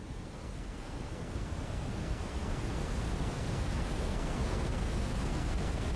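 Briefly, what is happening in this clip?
Simulated ocean waves.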